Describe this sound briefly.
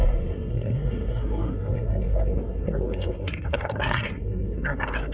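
Muffled underwater sound through an action camera's waterproof housing: a steady low rumble.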